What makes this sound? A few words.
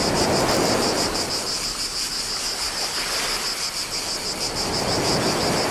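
waves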